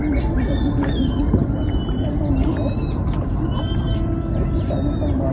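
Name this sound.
bird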